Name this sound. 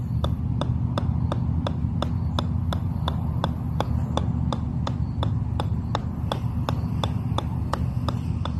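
golf ball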